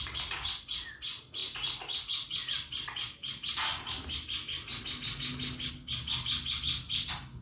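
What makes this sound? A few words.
munia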